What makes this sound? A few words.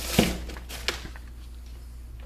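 battery handling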